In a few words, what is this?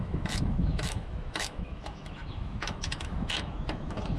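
metal hardware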